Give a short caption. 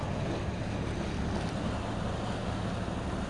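Steady wind and sea noise, with wind buffeting the microphone and a low steady hum underneath.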